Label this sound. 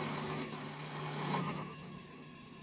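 lathe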